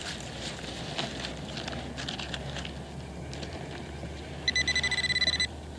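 Hand digger scraping and loosening soil in a small hole, with faint scrapes and clicks. About two-thirds in, a Whites Bullseye TRX pinpointer gives a rapid pulsing high beep for about a second as it picks up the target in the dirt. A brief louder noise follows near the end.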